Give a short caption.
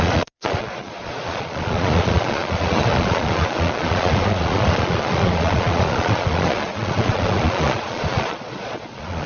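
A large, powerful waterfall: a dense, steady rush of falling water with a heavy low rumble underneath.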